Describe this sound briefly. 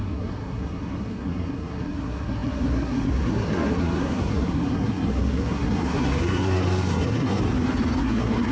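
City street traffic, with a heavy vehicle's engine running close by.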